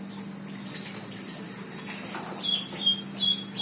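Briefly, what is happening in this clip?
White Pekin ducklings peeping: repeated runs of short, high calls that come in bursts several times, over a steady low hum.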